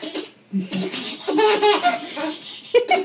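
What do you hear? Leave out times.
A baby laughing in several runs of quick, short laughs.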